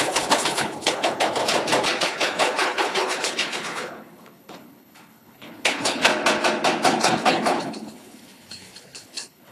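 Hammer beating metal in rapid, even blows, about five a second: one run of about four seconds, then after a pause a second run of about two seconds.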